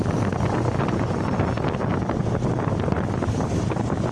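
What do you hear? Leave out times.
A Ford Ranger pickup driving along at speed, heard from inside the cab: a steady mix of engine, tyre and wind noise.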